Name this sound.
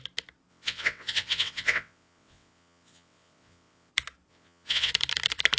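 mechanical keyboard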